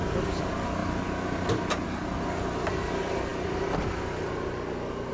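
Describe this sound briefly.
Cummins Onan QG 4000 RV generator running with a steady hum, powering the rooftop air conditioner.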